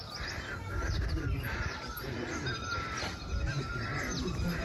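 Birds chirping and calling in short, repeated notes, with a few faint low rumbles underneath.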